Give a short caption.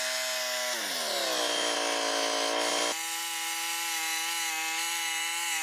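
Wood-Mizer portable bandsaw sawmill running and sawing through a log.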